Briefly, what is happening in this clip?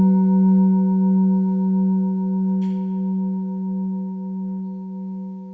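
A singing bowl's long ringing tone, struck just before, slowly dying away with a gentle, regular wavering beat until it has almost faded out.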